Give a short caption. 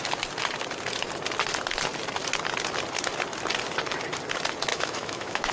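Wood fire in a fireplace crackling: irregular sharp pops and snaps from the burning logs over a soft steady hiss.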